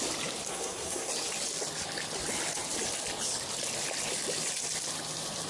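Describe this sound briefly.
Water splashing and dribbling as a hooked rainbow trout is played to the bank and thrashes at the surface, with a dozen or so sharp clicks scattered through.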